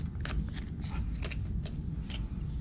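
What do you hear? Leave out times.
Sharp clicks and cracks of barnacles being picked and pried off a small sea turtle's shell by hand.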